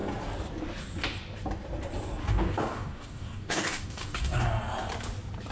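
Kitchen cupboard door opened and shut, with a few sharp knocks and short scrapes as things inside are moved.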